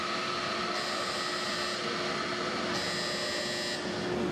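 Aircraft elevator machinery of the helicopter destroyer Hyūga running with a steady hum and whine. A high-pitched tone comes on for about a second every two seconds over it.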